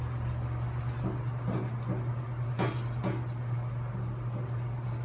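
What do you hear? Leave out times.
Gas blowtorch flame burning steadily as silver solder is fed onto a heated copper pipe joint.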